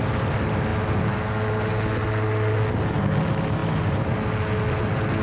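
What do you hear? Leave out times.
Weight-shift microlight trike's engine and propeller running at takeoff power: a loud, steady drone through the ground roll and climb-out.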